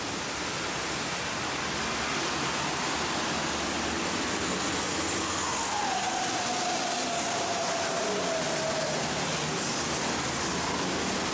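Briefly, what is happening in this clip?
Yellow Line monorail train running through the station, a steady rumble mixed with road traffic.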